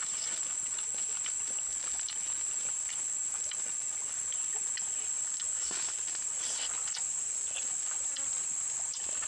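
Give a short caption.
Insects droning steadily at one high pitch, with scattered short sharp clicks and taps.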